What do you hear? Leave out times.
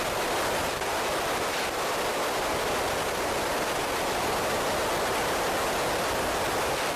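Steady loud FM receiver static from an Icom ID-5100 tuned to the AO-27 satellite downlink, with no voices coming through.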